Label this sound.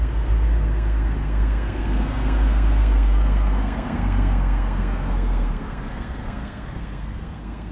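traffic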